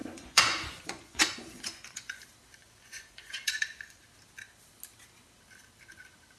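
Steel wrench clinking against a nut and the motorcycle frame's engine-mount bracket while nuts are loosened: two sharp metallic clanks about a second and a second in, then lighter clinks and ticks that die away.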